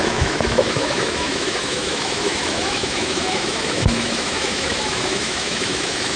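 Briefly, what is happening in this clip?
Steady rush of a thin waterfall spilling down a rock face onto boulders.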